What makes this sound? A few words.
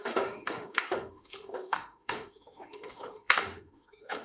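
spoon stirring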